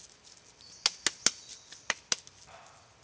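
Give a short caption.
Hands pressing and slapping wet mud into a mud wall, with forest birds and insects calling in the background.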